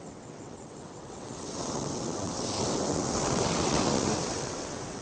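Ocean surf washing up a sandy beach: a wave's wash rushes in about one and a half seconds in, builds, and fades away near the end.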